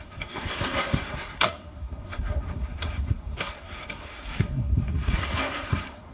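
Recoil starter of a Scott Bonnar Model 38 lawn edger's small petrol engine pulled twice, each pull a whirr of about a second and a half as the engine turns over. The engine does not catch and run.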